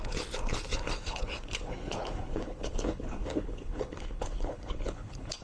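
Close-miked eating sounds from braised lamb shank being pulled apart with plastic-gloved hands and chewed: an irregular run of wet clicks and crunches.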